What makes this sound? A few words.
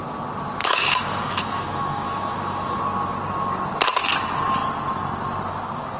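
suppressed rifle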